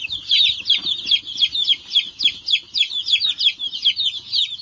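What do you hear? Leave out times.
Many young chicks peeping together without pause: a dense chorus of rapid, high-pitched cheeps overlapping one another.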